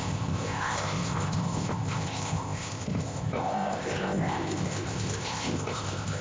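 Fingers mixing a damp spice paste of gram flour and yogurt on a ceramic plate: soft, crackly squishing and scraping, with one small sharp click about three and a half seconds in.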